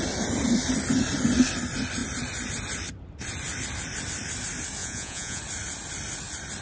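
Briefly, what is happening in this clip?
Aerosol spray can of antifouling paint hissing as it sprays a coat onto a boat's saildrive leg.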